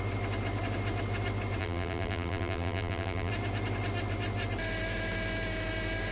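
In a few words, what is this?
power steering pump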